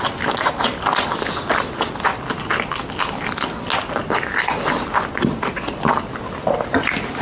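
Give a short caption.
A person chewing crunchy food: an irregular, close run of crunches and crackles.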